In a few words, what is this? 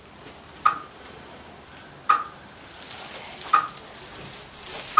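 clicking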